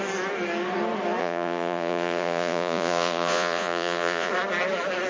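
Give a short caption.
Several F-350 racing powerboats' engines running hard at high revs as the boats race by, their overlapping pitches wavering and shifting as they throttle.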